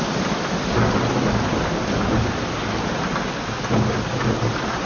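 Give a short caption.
Steady heavy rain with rolling thunder.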